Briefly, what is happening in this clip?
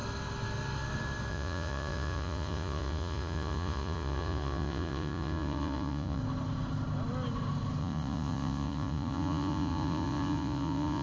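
Outboard drag boat engine running at low speed on the water.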